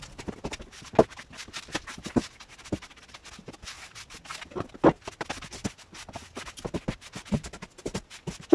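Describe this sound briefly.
Push broom sweeping the bare plywood floor of a van's cargo area, with footsteps and irregular knocks on the hollow floor.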